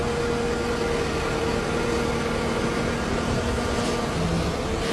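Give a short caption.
Heavy machinery engine running with a steady droning hum, over a background of many voices and general commotion.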